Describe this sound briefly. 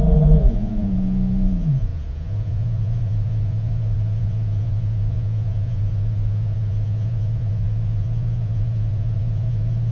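Home-built ROV's thruster motors heard through the camera housing.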